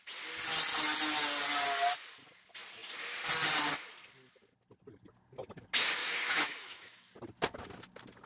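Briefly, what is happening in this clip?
Angle grinder with a thin cutting disc cutting sheet steel along a marked curved line, scoring it rather than cutting through so the piece can be snapped off.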